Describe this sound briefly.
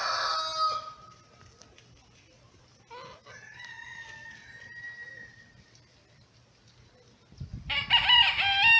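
Roosters crowing.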